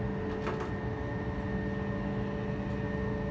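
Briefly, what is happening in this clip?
Davit's electric winch running steadily while hoisting a rescue boat: a constant mechanical hum with several steady tones over a low rumble.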